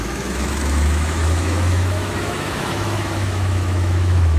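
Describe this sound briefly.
Diesel engine of an Autocar New Way Sidewinder automated side-loader garbage truck running as its arm lifts and dumps a cart.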